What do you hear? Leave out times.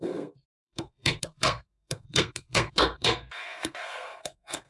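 Small steel magnetic balls clicking and clacking together in quick runs as they are laid down and snapped into place by hand, with stretches of scraping rattle between the runs.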